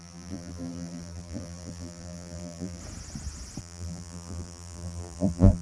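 Steady, high-pitched chorus of cicadas, with scattered soft low knocks and one louder thump near the end.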